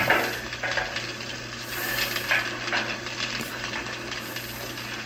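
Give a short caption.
Film soundtrack with no dialogue, played through a laptop speaker and picked up by a phone: faint scattered light clatter over a steady low hum.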